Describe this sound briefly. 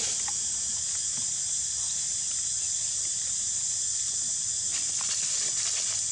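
Steady high-pitched insect drone, with a few faint clicks and rustles.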